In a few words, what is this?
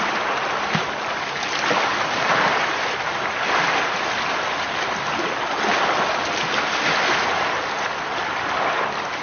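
waves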